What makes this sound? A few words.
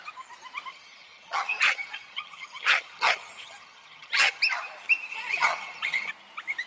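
dog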